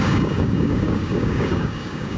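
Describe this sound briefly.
Airbus A320neo jet engines running as the airliner taxis.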